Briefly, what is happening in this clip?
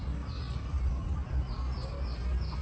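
Small birds chirping, a quick string of short, high, falling chirps, over a steady low rumble of background noise.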